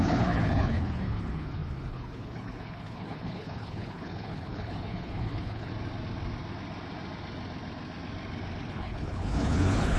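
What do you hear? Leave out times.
The 3.9-litre overhead-valve inline-six of a 1973 Toyota Land Cruiser FJ40 running. It is revved briefly several times, the pitch rising and falling back to idle each time.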